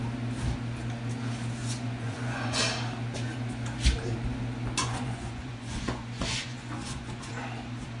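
Ceramic toilet tank being handled on its bowl: a few scattered light knocks and short scrapes of porcelain, the sharpest right at the start, over a steady low hum.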